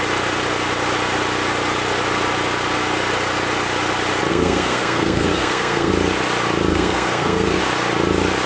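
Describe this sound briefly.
Predator generator's 420cc single-cylinder gasoline engine starting on its electric starter and running steadily with no load.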